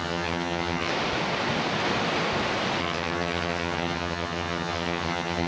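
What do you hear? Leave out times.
Mountain river rushing over rocks.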